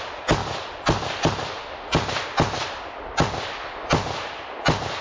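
AR-15-style semi-automatic rifle firing nine shots at an uneven pace, about half a second to most of a second apart, each crack trailing a short echo. The string stops about four and a half seconds in.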